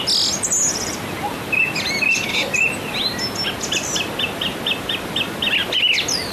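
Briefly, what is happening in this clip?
Small birds chirping and trilling, with many short high calls and quick rapid trills following one another, broken by brief pauses.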